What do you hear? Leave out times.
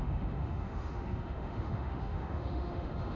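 Low, uneven outdoor rumble with faint bird chirps above it.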